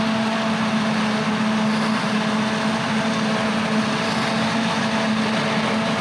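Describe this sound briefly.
Claas Jaguar 970 forage harvester chopping maize, its engine and chopper running steadily with a constant hum and a hiss of crop, mixed with the engines of tractors driving alongside with trailers.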